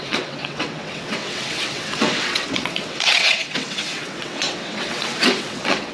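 Crisp tostada shell bitten into, a burst of loud crunching about three seconds in, with scattered smaller crunches and clicks of chewing and handling around it.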